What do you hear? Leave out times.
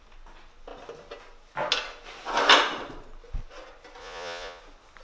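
A large tile being slid across and set down on a manual rail tile cutter.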